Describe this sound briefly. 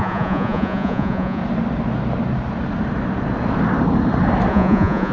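A 2006 GMC pickup truck driving across a wet gravel lot toward the camera and pulling up alongside. Its engine and tyre noise grow steadily louder as it nears, and are loudest shortly before it stops beside the camera.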